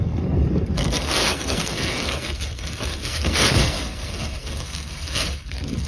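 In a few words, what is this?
plastic bag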